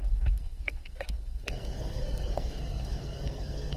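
Muffled low rumble with a few faint clicks, as heard from a camera underwater among a school of baitfish. About one and a half seconds in it cuts to open-air ambience by the water: a steady low background with a faint airy hiss and a few faint high chirps.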